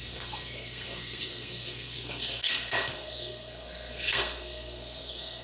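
Rural outdoor ambience with a steady high hiss over a low hum, giving way after a cut to quieter indoor room tone with a faint steady hum. Four short sharp knocks of handling come in the second half.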